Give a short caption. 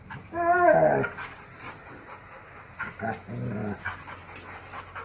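Rottweiler vocalizing while playing.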